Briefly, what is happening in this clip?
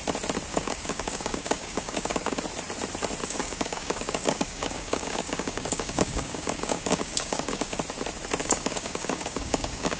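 Soft, gentle rain falling steadily on trees and grass, with many single drops ticking close by.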